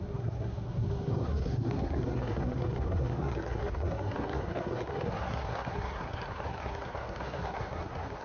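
Motorcycle on the move: engine running under heavy, gusting wind noise on the microphone, a dense rumble with no clear pitch.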